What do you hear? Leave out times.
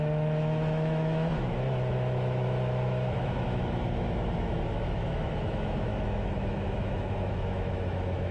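Kawasaki Z900 motorcycle's inline-four engine under way at low speed, its revs rising through each gear and dropping at the shifts.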